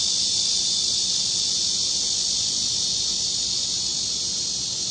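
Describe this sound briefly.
Cicadas buzzing in a steady, high-pitched chorus.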